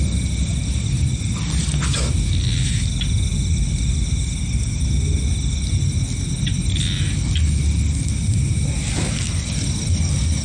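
Night chorus of crickets and other insects: a steady, high chirring at several pitches at once, over a low rumble, with a few soft rustles.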